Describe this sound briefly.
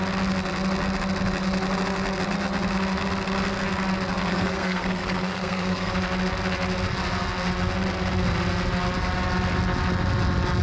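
DJI Phantom quadcopter's electric motors and propellers humming steadily in flight, heard close up from a camera mounted on the drone.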